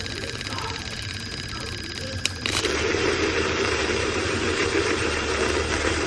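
Shilily USB-rechargeable handheld milk frother running, its small motor spinning a wire spiral whisk in milk in a glass jar. A click comes about two seconds in, and after it the sound gets clearly louder and rougher.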